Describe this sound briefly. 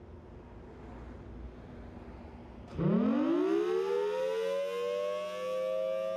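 Federal Signal Thunderbolt 1000T rotating civil defense siren during a test.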